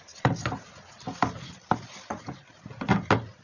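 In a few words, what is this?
food mixing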